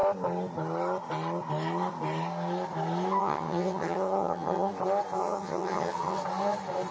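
A car doing a burnout: tyres squealing and the engine held at high revs, its pitch rising and dropping over and over, a couple of times a second.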